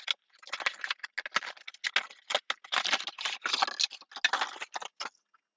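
A cardboard box being opened and unpacked by hand: irregular scraping, rustling and crinkling of the packaging, which stops about five seconds in.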